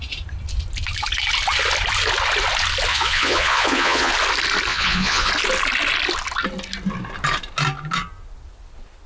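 Water poured from an aluminium milk can into a large metal cauldron, a steady splashing pour lasting about six seconds. A few short knocks follow near the end.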